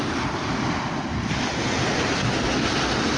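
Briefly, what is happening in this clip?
Steady rush of wind buffeting the microphone, mixed with surf washing on the beach.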